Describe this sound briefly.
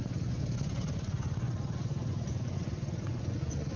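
Steady low hum of a running engine, holding at an even level.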